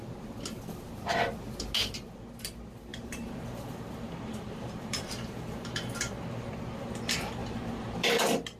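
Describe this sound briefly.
Chrome and brass plumbing fittings clinking and knocking as a wall-mounted bath mixer tap is handled and its coupling nuts are offered up and turned onto brass connectors. A few sharp metallic knocks stand out.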